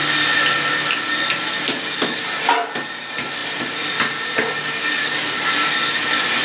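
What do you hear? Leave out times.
Steady mechanical hiss and hum with a faint high whine, broken now and then by a few short metallic knocks.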